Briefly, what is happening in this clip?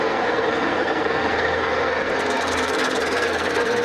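Monarch engine lathe running under power, spinning a cast iron crosshead fitted with bronze shoes for the final finishing pass: a steady running hum with a clear tone.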